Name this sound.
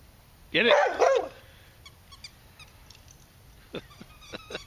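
dog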